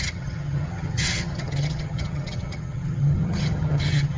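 Rock crawler buggy's engine running at low revs, blipped up and back down about two and a half seconds in. Several short hissy rasps sound over it.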